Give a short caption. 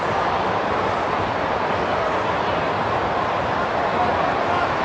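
Ballpark crowd chatter.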